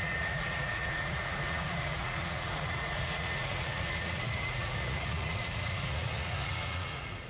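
Jet airliner engines running loud: a steady roar with a high whine over it, which cuts off abruptly near the end.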